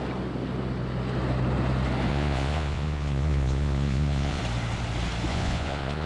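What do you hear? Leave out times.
Small sea waves washing up and running back over a sandy beach, with wind buffeting the microphone.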